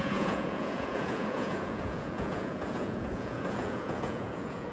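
Metro train passing at speed right alongside in the tunnel: a loud, steady rush of its wheels on the rails, easing slightly near the end as the last cars go by.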